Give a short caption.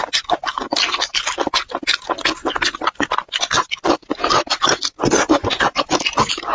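Close-up eating sounds: a wooden stick scraping and clicking against the inside of a cut bone while marrow is dug out, mixed with wet chewing and mouth smacks.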